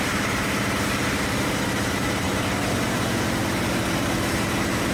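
Steady drone of a running packaging line: conveyor drives and machinery humming under a constant wash of noise, with no distinct knocks or clunks.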